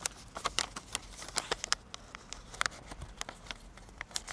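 A sheet of origami paper being folded and creased by hand: irregular quick crackles and rustles of the paper, several clicks a second.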